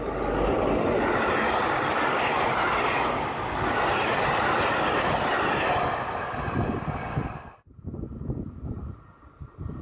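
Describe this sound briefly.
Locomotive-hauled passenger train passing through a station: wheel and rail noise.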